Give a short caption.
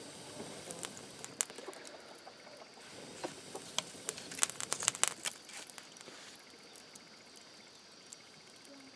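Open wood fire crackling under meat roasting on a grate: scattered sharp pops and snaps over a faint hiss.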